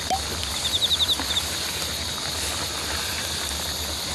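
A single sharp click as the cap of a glass liquor bottle is twisted open, about a third of a second in. Around it runs a steady background chorus of night insects, with a short run of quick chirps just after the click.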